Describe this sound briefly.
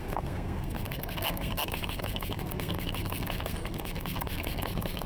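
Trigger sprayer of a K&N Power Kleen filter-cleaner bottle squeezed over and over, spritzing cleaner onto a cotton-gauze air filter in a steady run of quiet clicks and spray hiss, with a couple of louder knocks.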